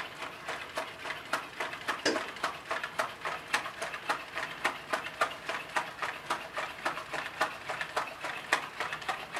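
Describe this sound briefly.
Aldebaran Nao V4 humanoid robot walking on carpet.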